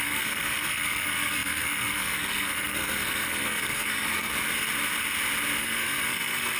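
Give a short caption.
KTM motorcycle engine running at road speed under heavy wind rush over the microphone.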